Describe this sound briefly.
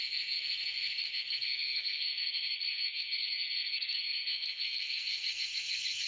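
Chorus of singing insects.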